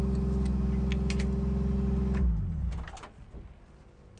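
Nissan Cefiro A31 drift car's straight-six engine idling loudly. About two and a half seconds in it is switched off and winds down, the pitch falling as it stops. A few clicks follow as the driver's door is opened.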